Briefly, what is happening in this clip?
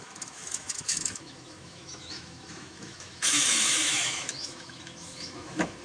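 Corded electric drill working on a black plastic pipe joint.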